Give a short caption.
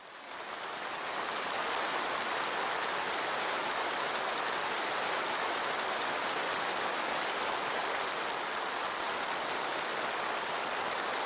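A large crowd applauding in a dense, unbroken clatter of clapping.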